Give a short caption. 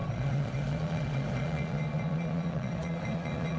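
EMD 567 diesel engine of a GP7u locomotive running steadily as the locomotive rolls slowly toward the listener.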